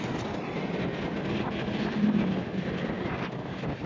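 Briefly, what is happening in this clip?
Steady vehicle noise from riding a Honda motor scooter in traffic: the engine's hum mixed with wind and road noise on the microphone.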